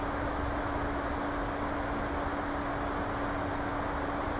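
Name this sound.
background noise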